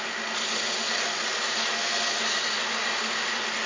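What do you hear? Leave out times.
Band saw running, its blade cutting a curved outline through a thin wooden board.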